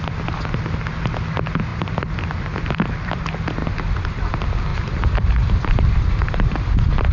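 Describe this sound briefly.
Steady monsoon rain falling: an even hiss of rain with many close, sharp drop taps scattered through it.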